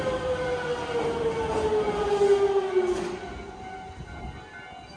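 Electric train braking into a station, its traction-motor whine falling steadily in pitch, then dying away about three seconds in as the train slows to a stop, leaving fainter running noise.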